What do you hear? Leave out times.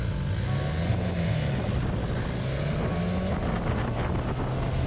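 Motorcycle engine running at low road speed, heard from the rider's seat.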